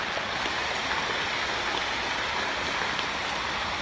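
Steady rush of water splashing from a swimming pool's fountain.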